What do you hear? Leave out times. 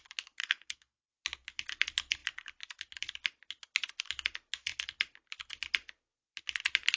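Fast typing on a Monokei x TGR Tomo mechanical keyboard with lubed and filmed Zaku switches, an aluminium plate, GMK keycaps and no foam.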